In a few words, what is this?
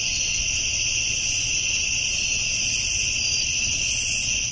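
cricket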